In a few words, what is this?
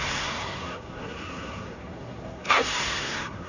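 human breathing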